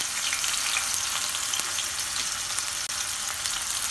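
Chopped onion, tomato, scallion and thyme frying in hot oil in a stainless steel pot: a steady sizzle with scattered small crackles.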